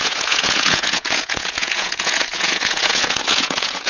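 A packet of instant noodles squeezed and kneaded in the hands: the plastic wrapper crinkles and crackles continuously with many small sharp clicks.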